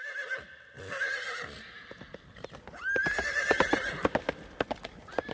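Horse whinnying four times over galloping hoofbeats, the hoofbeats coming thick and fast in the second half.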